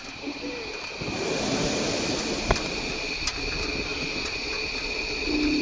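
A hot air balloon's propane burner firing: a steady rushing hiss that sets in about a second in, quieter than the talk around it.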